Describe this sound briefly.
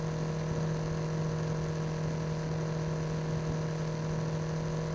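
Electric motor and propeller of an AXN Floater foam RC plane running steadily in flight, a constant whine over rushing air heard from a camera on the airframe.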